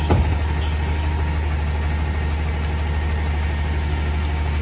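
CNG-powered rear-loader garbage truck engine idling steadily, with a single sharp knock about a third of a second in.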